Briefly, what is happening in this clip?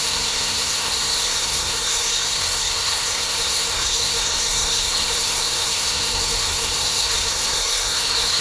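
Electric motors and rotors of a small radio-controlled aircraft hovering, heard through its onboard camera: a loud, steady motor whine made of several held tones.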